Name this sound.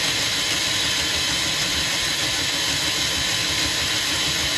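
cordless drill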